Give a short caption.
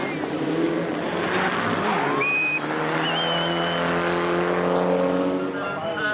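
Mitsubishi Lancer Evolution IX R4 rally car's turbocharged four-cylinder engine revving hard under load, its pitch rising and falling with throttle and gear changes.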